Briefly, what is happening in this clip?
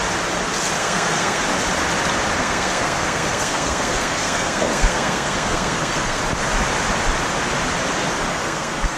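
Heavy typhoon rain pouring down: a loud, steady, even rushing noise, with a few light thumps scattered through it.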